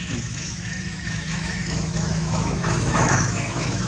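Steady low hum of a motor running in the background, growing a little louder about two seconds in.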